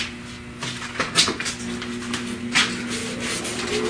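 A few short hissing bursts, then a shop towel rubbing rapidly back and forth over a wet vinyl dash pad, starting about three seconds in, as wax and grease remover is wiped over it. A steady low hum runs underneath from about one and a half seconds in.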